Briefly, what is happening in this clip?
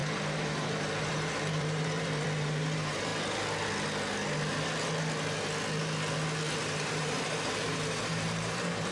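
Tractor engines running at a low, steady idle, with no full-throttle pull; the antique pulling tractor creeps forward while the sled's tow tractor idles behind it.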